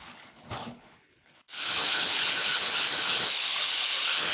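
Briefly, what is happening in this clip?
Electric drill boring into a metal strip, its motor pitch rising and falling as it bites.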